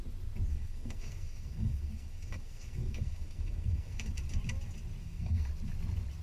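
Uneven low rumble of wind and choppy water around an open boat, with a few light, sharp clicks scattered through it, several close together about four seconds in.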